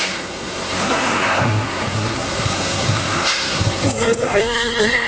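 Steady hiss of microphone and room noise, with faint, indistinct murmured voices in the second half.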